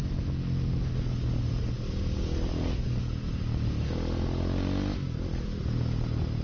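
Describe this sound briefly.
Motorcycle engine heard from on board while riding, its pitch rising and falling over and over as the rider rolls the throttle on and off and changes speed through the lanes, over a steady low rumble.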